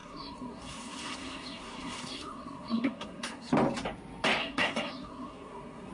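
A few sharp knocks and clatters, from a plastic bucket and mug while potted plants are watered, about three to four seconds in, over a steady low hum.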